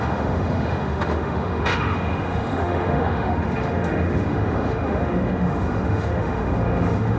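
Steady street traffic rumbling below, with one short car horn toot about one and a half seconds in.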